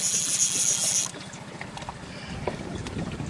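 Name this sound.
fishing reel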